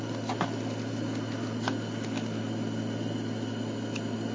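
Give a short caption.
A steady low hum over faint background noise.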